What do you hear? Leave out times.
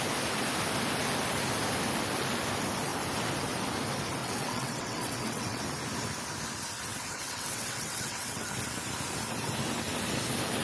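Everlast Power Plasma 82i torch on a CNC plasma table cutting through half-inch steel plate: the arc and air jet make a loud, steady hiss.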